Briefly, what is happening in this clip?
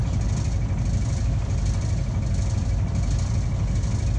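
A boat's engine running steadily underway: a continuous low rumble with a faint steady hum above it.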